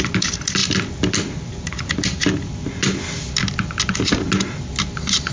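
Irregular small clicks and taps of metal parts being handled: the scale's mount clamp being seated on the microscope stage and its screws turned in by hand.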